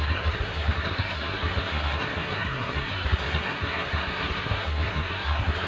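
Steady low rumble with a hiss over it, and a short sharp click near the end.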